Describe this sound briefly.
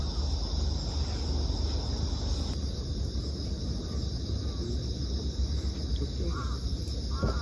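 Insects chirring steadily in one high, even band, over a low steady rumble.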